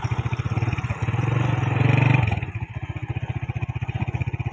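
Tractor engine chugging with an even, rapid beat as it hauls a heavily overloaded trolley. It works harder and louder for about a second and then eases off about two and a half seconds in.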